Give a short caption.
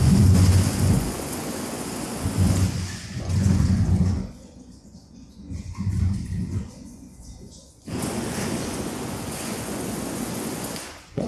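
Water spraying onto a car windshield, heard from inside the car.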